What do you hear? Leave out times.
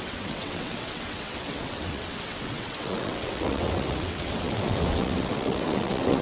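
Thunderstorm: steady rain hissing throughout.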